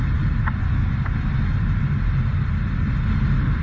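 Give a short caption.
Honda CT125 Trail motorcycle cruising at a steady highway speed: a steady low rumble of its single-cylinder engine mixed with wind rushing over the bike-mounted microphone, with no changes in speed.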